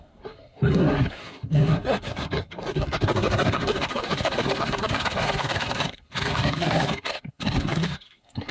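Hand saw cutting through wooden framing in quick back-and-forth strokes, with a brief pause about six seconds in and a few stop-start strokes after it, then scattered knocks near the end.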